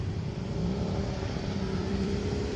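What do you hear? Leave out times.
Busy street crowd and traffic.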